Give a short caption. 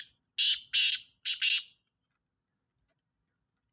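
Black francolin calling.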